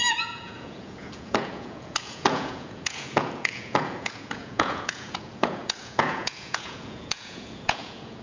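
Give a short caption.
Step routine.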